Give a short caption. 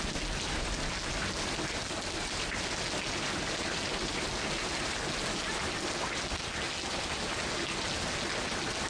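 Heavy downpour hissing steadily.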